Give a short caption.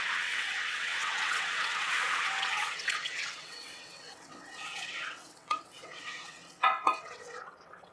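Spatula stirring chicken pieces through masala in a metal kadai.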